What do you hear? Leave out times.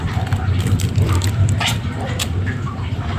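Fingers handling a sand-art picture card: backing paper picked at and peeled off and the surface rubbed, giving scattered light ticks and scratches over a low steady hum.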